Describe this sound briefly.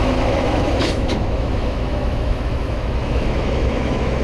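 Inside the cab of a DAF XF95 truck under way on the highway.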